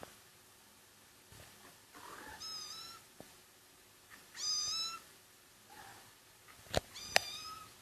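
A cat meowing repeatedly, high-pitched, from a recording played through a smartphone's small speaker, about four short meows. Two sharp taps about a second before the end are the loudest sounds.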